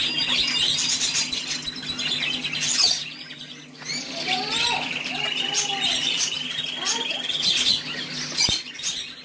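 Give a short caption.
Budgerigars squawking and chattering almost without pause, harsh raspy calls broken by a few short gaps.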